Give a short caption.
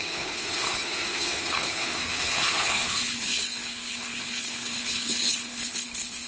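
Hand-held rotary tool spinning a small wire brush against metal, scrubbing rust off old hand-pump parts.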